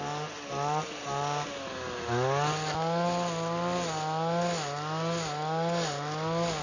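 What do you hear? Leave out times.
Husqvarna 226R brushcutter's two-stroke engine running at high speed while cutting dry grass.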